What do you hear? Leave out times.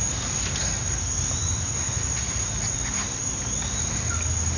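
Steady high-pitched drone of insects such as crickets or cicadas.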